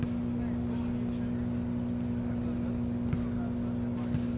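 A basketball knocking on a paved street a few times at irregular intervals, over a steady low hum, with faint distant voices.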